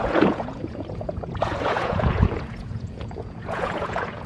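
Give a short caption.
Wading footsteps through shallow muddy water among tall rushes.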